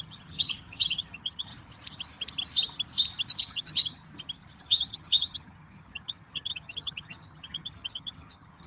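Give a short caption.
European goldfinch singing: a long run of fast, tinkling twitters and trills, broken by a few short pauses.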